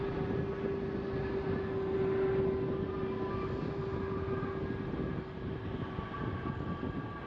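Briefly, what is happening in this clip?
Boeing 767-300ER's twin jet engines running as the airliner rolls along the runway: a loud, steady rush.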